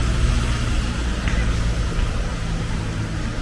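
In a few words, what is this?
car engine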